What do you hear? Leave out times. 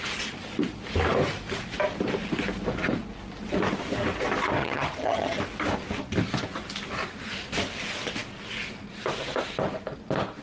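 Plastic packaging crinkling and rustling by hand, with irregular sharp clicks and knocks of hard parts being handled during unpacking.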